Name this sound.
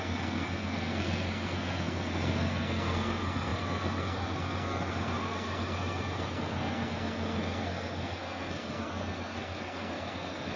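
tractor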